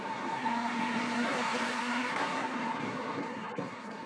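Siemens ACS64 electric locomotive passing close by at speed while pushing its train: a steady whining tone over the rush of the wheels on the rails, loudest around the middle and easing off near the end as it pulls away.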